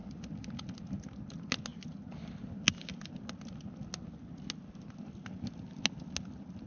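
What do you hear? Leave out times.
Wood fire burning in a steel fire ring, crackling with irregular sharp pops, over a steady low background rumble.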